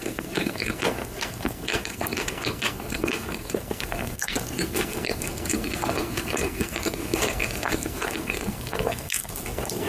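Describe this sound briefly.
Chewing and biting a soft bread roll filled with mashed-potato salad, with a dense run of small mouth clicks and a few louder bites.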